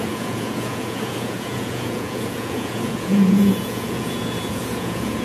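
Large-format flex banner printer running, its print-head carriage sweeping back and forth over the vinyl with a steady mechanical whirr. A short, loud, low buzz sounds once about three seconds in.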